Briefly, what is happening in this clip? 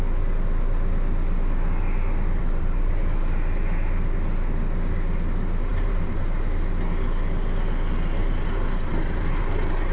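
Ammann single-drum vibratory roller's diesel engine running while compacting, with a steady deep hum.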